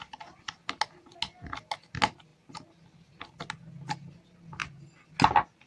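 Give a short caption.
Irregular light clicks and taps of wires, screws and fingers against a plastic switchboard as it is wired by hand.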